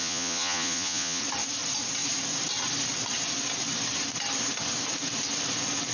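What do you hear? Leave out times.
Chopped garlic and onion sizzling steadily in hot oil in a stainless steel pot, stirred with a utensil that knocks lightly against the pot now and then.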